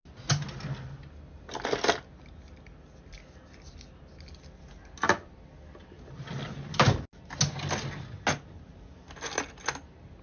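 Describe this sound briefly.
Safety-keychain pieces being handled.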